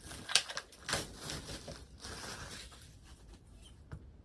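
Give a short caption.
Packaging on a boxed Blu-ray set being torn and crinkled by hand.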